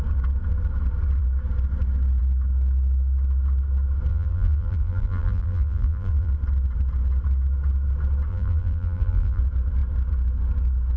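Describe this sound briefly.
Motorcycle cruising at a steady speed: the engine runs under a steady, deep rumble of wind buffeting the microphone, with no break or change in pace.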